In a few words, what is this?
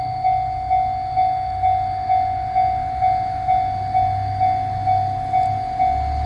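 crossing bell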